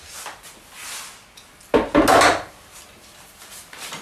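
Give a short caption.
Kitchen handling noises around an open food processor bowl.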